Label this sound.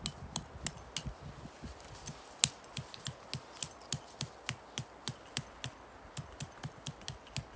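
hand saw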